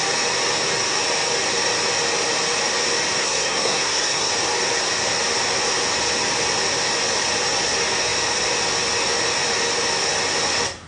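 Television static: a steady loud hiss from the TV's speaker while the screen shows snow, the sound of a video input carrying no picture signal. It starts suddenly and cuts off suddenly about ten and a half seconds in.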